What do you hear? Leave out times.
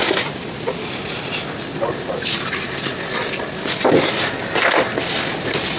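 Light knocks and handling noises of food being put into and pressed down in a glass blender jar.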